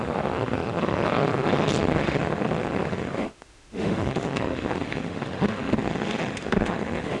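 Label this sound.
applause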